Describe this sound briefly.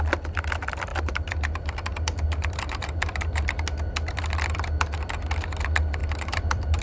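Rapid typing on a keyboard.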